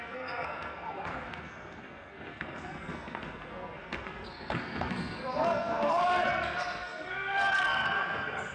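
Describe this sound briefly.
A basketball game being played.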